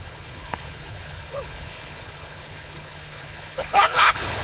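Steady wind noise on the microphone, then about four seconds in a man gives a short, loud celebratory whoop.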